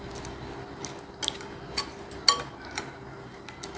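A wire whisk stirring yogurt in a bowl, its wires giving a few faint, irregular clicks against the bowl over a faint steady hum.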